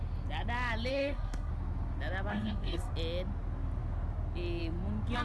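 A woman talking in short phrases over a loud, steady low hum.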